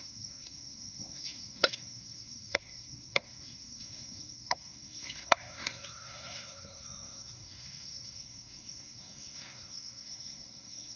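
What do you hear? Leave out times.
A long knife chopping down onto a wooden chopping block, sharp single knocks at uneven intervals as peanut stems are cut from the pods.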